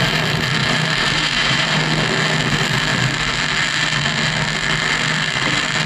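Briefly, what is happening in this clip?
Miller Millermatic 215 MIG welder laying two weld runs on steel plate.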